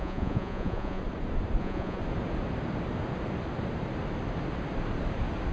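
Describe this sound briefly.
Steady rushing noise of Pacific surf and wind on the microphone, with a low rumble underneath.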